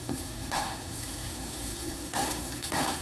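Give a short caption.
Garlic and shallots sizzling in oil in a wok, early in the sauté before the garlic has browned.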